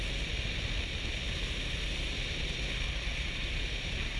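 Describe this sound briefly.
Steady wind noise rushing over a helmet-mounted GoPro at road speed on a Kawasaki Versys 650 motorcycle.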